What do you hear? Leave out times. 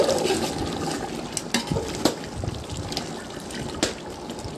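A large aluminium pot of chicken curry boiling hard over a wood fire: a steady bubbling hiss. A metal ladle stirs in it, and there are a few sharp clicks along the way.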